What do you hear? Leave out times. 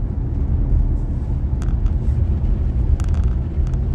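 Car driving at road speed, heard from inside the cabin: a steady low rumble of tyres and engine, with scattered light clicks throughout.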